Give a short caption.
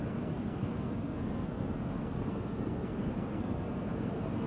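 Steady low rumble and rush of a metro train running in an underground station, loud and unbroken.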